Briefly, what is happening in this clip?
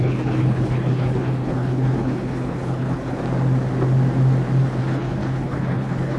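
Motor launch's engine running at speed: a steady low drone with the rush of water from its bow wave and wake.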